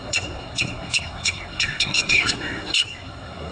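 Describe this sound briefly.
Red-wattled lapwing calling: sharp, loud single notes scattered throughout.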